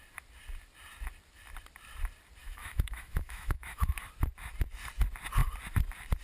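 Running footfalls on grass and dirt, a steady series of thumps at close to three a second, which grow much louder about two and a half seconds in.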